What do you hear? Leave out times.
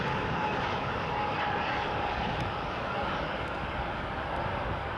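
Engine noise of landing airliners. First comes the low, steady drone of a Dash 8 Q400 turboprop's propellers.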